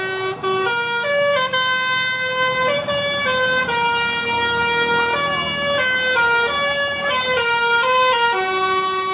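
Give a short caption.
A bus's Basuri telolet horn playing a tune of clear, stepped notes without a break.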